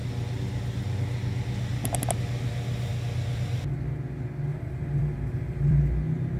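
Steady low mechanical hum with a light hiss over it, like a small room with an appliance running. A quick cluster of four or so clicks comes about one and a half seconds in, and the high hiss drops away about three and a half seconds in.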